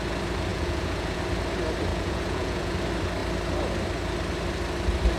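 Steady street traffic noise with a low engine hum from idling vehicles. Near the end it cuts to a louder, close car engine idling as a man starts to speak.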